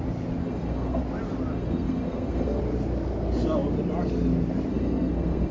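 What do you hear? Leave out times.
City avenue traffic: a steady rumble of passing cars and buses.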